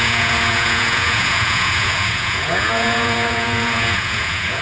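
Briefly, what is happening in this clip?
Racing runabout jet ski engine running at high revs over a steady rush of water and wind.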